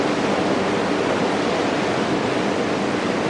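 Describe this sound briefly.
Sea surf washing onto a sandy beach: a steady, even rush of waves.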